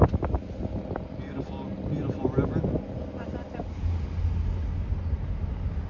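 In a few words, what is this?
wind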